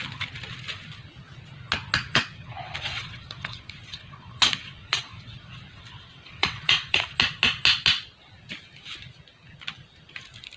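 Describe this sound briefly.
Bamboo stakes being struck while a trap fence is set in the ground: sharp, crisp knocks in short runs.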